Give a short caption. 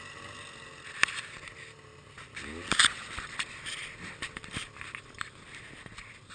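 Snowmobile engines idling steadily.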